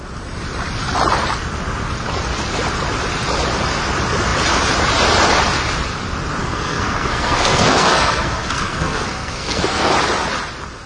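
Sea surf washing onto the shore in a series of swells, with some wind. It fades in just after the start and dies away near the end.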